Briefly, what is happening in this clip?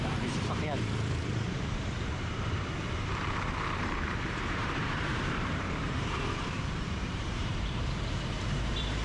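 Street traffic with a passenger jeepney's diesel engine running close by, a steady low rumble, and people's voices in the background.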